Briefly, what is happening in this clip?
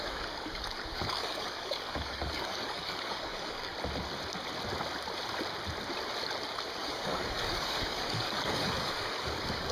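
River riffle rushing and splashing around a kayak's bow, a steady wash of fast shallow water.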